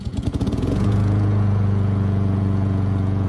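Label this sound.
lawn mower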